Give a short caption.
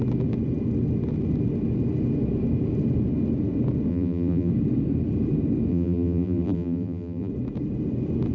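Jet airliner cabin noise in flight after takeoff: the steady, loud low roar of the engines and airflow heard from a window seat, with a faint steady high whine.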